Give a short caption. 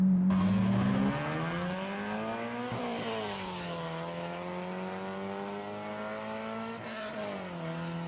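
Sports car engine accelerating hard.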